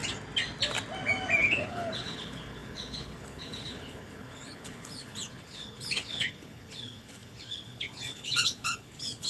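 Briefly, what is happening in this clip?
Caged oriental magpie-robins (kacer) giving short sharp chirps and calls, with bursts of wing flapping in the cages.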